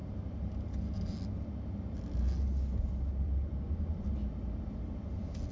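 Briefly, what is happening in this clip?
Truck driving, heard from inside the cab: a steady low engine and road rumble that swells louder briefly a few times.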